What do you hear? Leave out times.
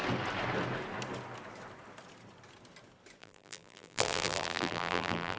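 Thunder.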